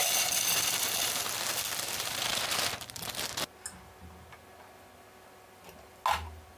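Soy wax flakes pouring from a crinkling plastic bag into a metal pour pitcher, a dense rustle for about four seconds that stops suddenly. About six seconds in comes a single sharp knock, the pitcher being set down on the hot plate.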